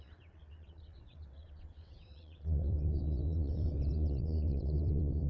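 Small birds chirping over quiet outdoor air. About two and a half seconds in, a steady low rumble starts abruptly and takes over, with the chirping still going above it.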